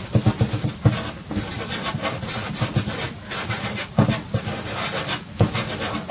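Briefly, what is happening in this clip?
Soft pastel stick scratching across black pastel paper in a quick, irregular run of short dabs and strokes as dark greens are laid in.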